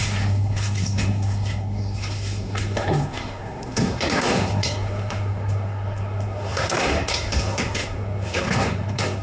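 Metal baking tray knocking and scraping against the oven rack as it is pushed into an open oven: a handful of separate clatters over a steady low hum.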